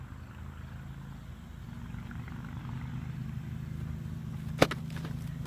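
A steady engine drone in the background. A sharp knock about four and a half seconds in, the loudest sound, and a lighter one about a second later.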